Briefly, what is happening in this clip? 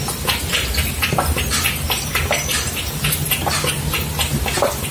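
Siamese cat lapping water from a stainless-steel bowl.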